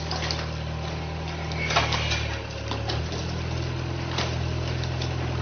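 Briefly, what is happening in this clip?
Excavator's diesel engine running steadily.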